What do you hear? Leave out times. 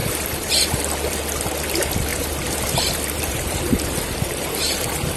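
Shallow mountain river running over and around boulders: a steady rush and ripple of water.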